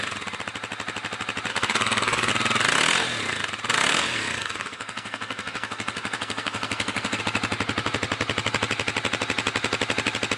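Kawasaki KLX250's single-cylinder four-stroke engine, standing still, being revved with the throttle. The revs rise and fall about two to three seconds in, there is a short blip about four seconds in, and then it idles with a steady, even beat.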